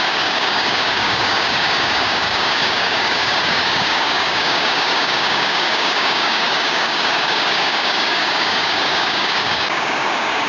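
Steady rushing of whitewater river rapids pouring over rocks on the James River.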